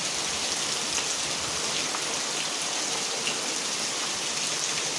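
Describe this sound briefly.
Heavy rain falling steadily on grass and trees, an even hiss.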